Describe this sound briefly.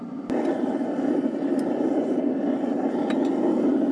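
Diesel burner with an electric blower firing a small metal-melting furnace: a steady, deep rushing noise.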